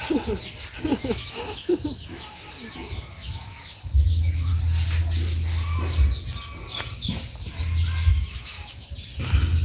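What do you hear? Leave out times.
Bird calls in the background.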